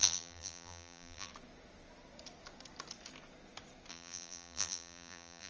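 Computer keyboard typing: sparse, irregular keystrokes, with two louder clicks, one just after the start and one about four and a half seconds in.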